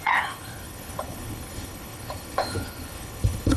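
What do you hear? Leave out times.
Metal hand tools clinking and rattling against each other and against metal, in several separate clusters of sharp ringing clinks.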